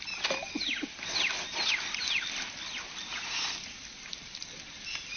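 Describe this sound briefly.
Banana leaf being sprinkled with water and rubbed by hand, its surface rustling and pattering.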